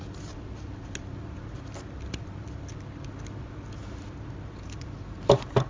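Metal pliers clicking and ticking faintly as they grip and work the wire and hooks of a fishing rig, with two sharper clicks close together near the end.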